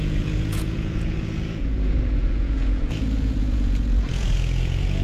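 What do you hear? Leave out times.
A farm truck's engine running as it is driven, its revs rising and falling again and again.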